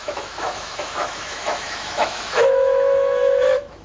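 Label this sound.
steam locomotive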